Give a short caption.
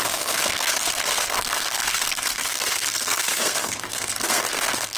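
A foil blind-bag wrapper and the clear plastic bag inside it being crinkled and crumpled by hand.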